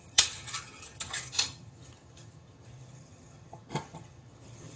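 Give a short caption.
Small metal can of cat food being opened by its pull-tab.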